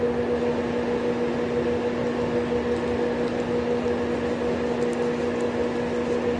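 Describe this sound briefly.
Bubblegum being chewed close to the microphone, wet squishing and smacking, over a steady low hum.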